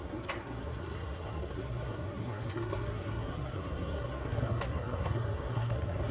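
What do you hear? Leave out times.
Eggs being beaten in a steel tumbler with a spoon.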